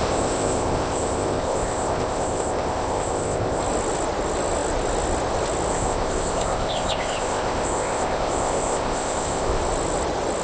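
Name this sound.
insect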